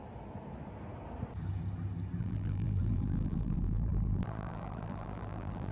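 A road vehicle's engine rumble building up nearby and rising in pitch as it accelerates, loudest for a second or so, then cut off suddenly about four and a half seconds in.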